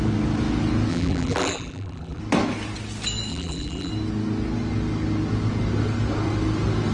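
Two sharp cracks about a second apart over a steady low hum, with a short high ringing tone soon after the second crack.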